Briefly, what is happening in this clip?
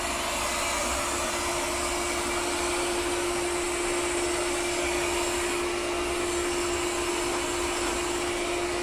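Lydsto W2 robot vacuum running on a tile floor: a steady suction whir with a constant hum underneath.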